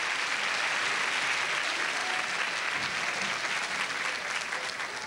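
Studio audience applauding, a dense steady clapping that tapers off near the end.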